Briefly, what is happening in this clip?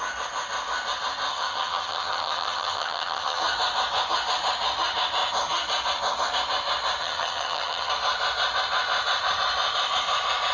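MTH HO scale DM&IR Yellowstone model steam locomotive's onboard sound system playing rapid, even steam exhaust chuffs as the model runs.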